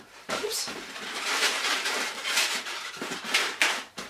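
Inflated black 260 latex twisting balloons squeaking and rubbing against each other and the hands as they are twisted and shaped, with several sharper squeaks in the second half.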